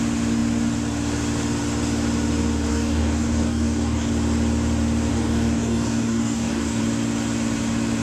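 Towing motorboat's engine running steadily at a constant pitch, under a hiss of wind and churning wake water.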